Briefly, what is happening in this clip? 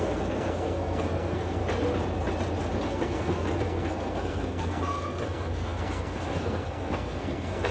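A string of freight tank cars rolling slowly past, wheels clicking over the rail joints over a steady low rumble.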